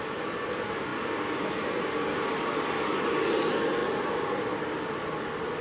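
Latex glove production line machinery running: a steady mechanical hum with a few held tones, growing slightly louder near the middle.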